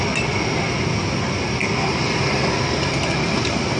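Chicken noodles being eaten with a metal fork and spoon from a bowl: a few light clicks of the cutlery over a steady low background rumble.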